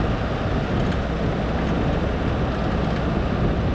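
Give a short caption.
Vehicle driving along: steady engine and road noise.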